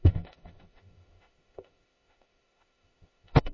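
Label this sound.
shotgun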